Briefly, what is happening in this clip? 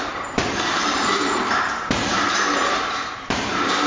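Boxing gloves landing punches on a heavy bag.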